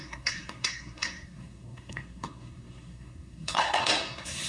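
Light clicks and taps of small plastic caps and containers being handled on a stone countertop. Near the end comes a louder handling noise as a plastic gallon water jug is lifted.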